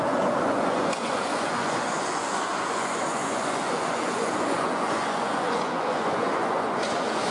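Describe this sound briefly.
Ice hockey being played: ice skates scraping on the rink's ice over a steady hall noise, with a few sharp clacks of hockey sticks and puck.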